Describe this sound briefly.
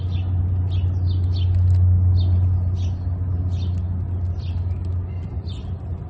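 A fox squirrel chewing nuts held in its paws.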